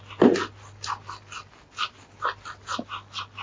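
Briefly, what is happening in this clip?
Fingers scrubbing a lathered scalp during a shampoo.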